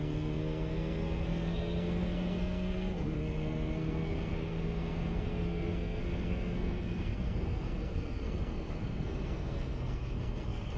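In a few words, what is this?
race car engine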